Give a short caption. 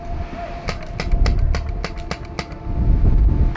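Paintball markers firing.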